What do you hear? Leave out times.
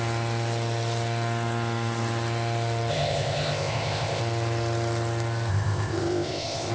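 Backpack brush cutter's small petrol engine running steadily at a constant pitch while cutting grass.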